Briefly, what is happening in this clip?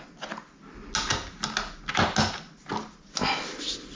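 Hand tools being picked up and handled.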